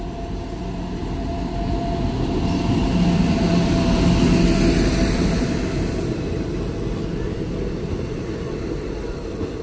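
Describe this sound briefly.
Passenger train passing close by: a locomotive hauling a long rake of coaches.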